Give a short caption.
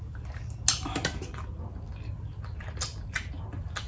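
Close-miked eating sounds: a person chewing steamed squid, with scattered sharp clicks from the mouth and the spoon on the metal tray.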